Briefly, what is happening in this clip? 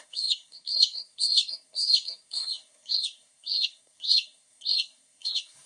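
Newly hatched chicken chick peeping.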